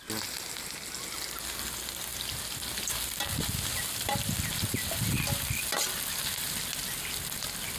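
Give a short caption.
Sliced onions sizzling in a metal kadai over a fire, with a metal ladle stirring and clacking sharply against the pan.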